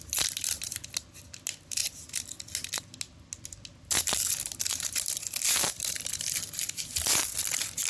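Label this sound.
foil wrapper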